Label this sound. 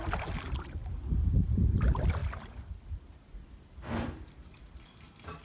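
canoe paddle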